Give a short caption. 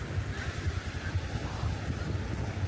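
Wind buffeting the microphone in irregular low gusts over the steady wash of sea waves on the shore.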